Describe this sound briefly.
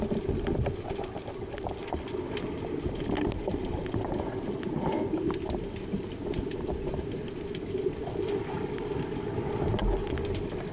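Underwater sound picked up by a camera mounted on a speargun: a steady low rush with scattered clicks and knocks as the gun and the speared fish are handled.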